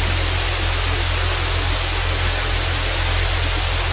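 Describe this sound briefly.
Loud, steady static hiss with a low electrical hum underneath, unchanging throughout, with no other sound standing out.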